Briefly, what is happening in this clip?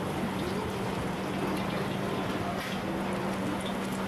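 Egg frying in hot oil in a wok over a gas burner: a steady, loud sizzle with a constant low hum underneath.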